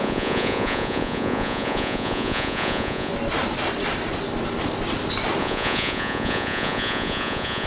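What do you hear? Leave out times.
Factory din of PVC label making machines: a steady noisy hum with dense, irregular clattering and clicking.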